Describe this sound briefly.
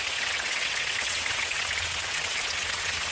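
Beef tail pieces sizzling as they fry in hot oil in a wide shallow pan, a steady hiss that swells as the pan fills.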